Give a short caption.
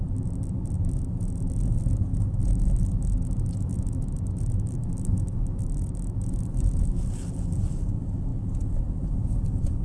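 Steady low road and engine rumble inside a moving car's cabin, with small light rattles and ticks now and then.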